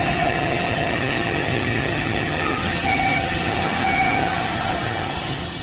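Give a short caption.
Running sound inside a Yokohama Municipal Subway 4000 series car with Mitsubishi hybrid SiC-VVVF control: rumbling wheel and rail noise, with the traction motor whine falling in pitch as the train slows.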